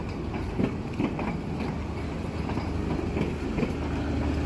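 Bangladesh Railway passenger coaches rolling past a platform, a steady rumble with irregular sharp clacks from the wheels.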